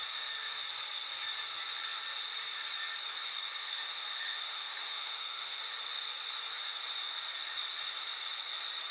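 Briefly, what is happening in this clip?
Large vertical band sawmill cutting a log lengthwise.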